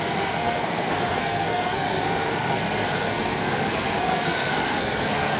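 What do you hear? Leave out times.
Tokyu 3000 series train running, heard from inside the passenger car.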